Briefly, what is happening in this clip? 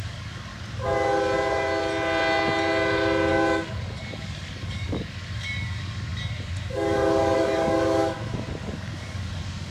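Diesel locomotives of a loaded CSX coke train sounding a multi-chime air horn in the grade-crossing pattern of long, long, short, long over the steady rumble of their engines. The engines grow louder as they near.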